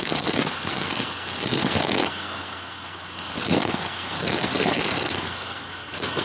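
Stylus scratching on a pen-tablet surface while numbers are handwritten, in several short scratchy strokes with brief gaps between them.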